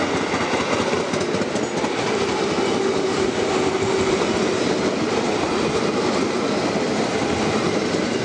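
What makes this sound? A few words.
train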